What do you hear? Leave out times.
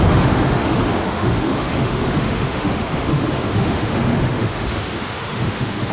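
Steady rain with thunder.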